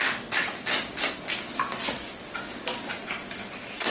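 A tarot deck being shuffled and handled: a run of light, crisp card clicks, quickest in the first second and a half and then fainter and sparser.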